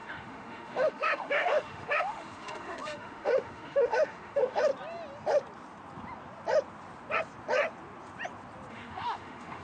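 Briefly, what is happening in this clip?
Shetland sheepdog barking repeatedly in short yips, in quick runs of several barks separated by brief pauses.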